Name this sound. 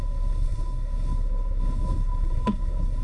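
car engine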